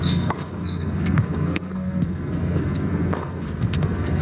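Tennis rally on a hard court: a string of sharp knocks from racket strikes and ball bounces, with a couple of short high shoe squeaks in the first second, over a steady low hum.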